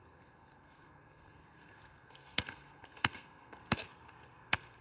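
A basketball being dribbled on an asphalt driveway: four sharp bounces about two-thirds of a second apart, starting about halfway in.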